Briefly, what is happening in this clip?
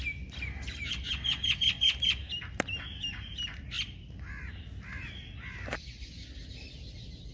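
Small birds chirping and singing.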